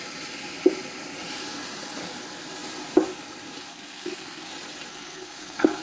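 Turkey bacon sizzling as it browns in an enamelled pot, with a steady hiss. A wooden spatula stirs it, knocking against the pot four times.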